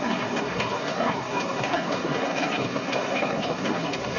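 Steam traction engine running with a steady hiss of steam and light, irregular mechanical clicking.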